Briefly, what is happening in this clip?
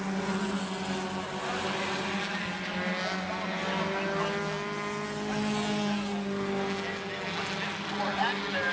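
Four-cylinder stock cars racing around an oval, several engines at once, their pitch rising and falling again and again as the drivers accelerate down the straights and lift for the turns.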